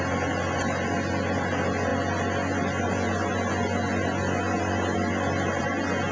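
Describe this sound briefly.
Motorboat engine running steadily, a constant low drone with a rushing wash of noise over it.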